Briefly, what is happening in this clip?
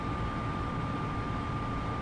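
Room air conditioner running: a steady hiss with a thin constant tone over it.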